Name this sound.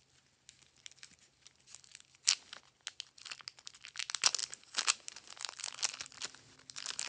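plastic bag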